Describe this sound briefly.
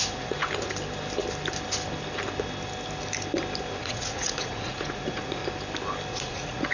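A person chewing a mouthful of jollof rice and fried fish close to the microphone, with many short wet mouth clicks.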